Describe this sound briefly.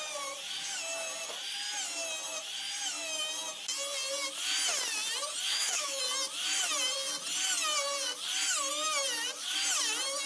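Electric hand planer running while it shaves the top of a thick hardwood slab.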